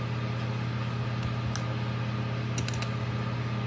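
A few faint clicks from operating the computer, a close pair of them near the end, over a steady low hum.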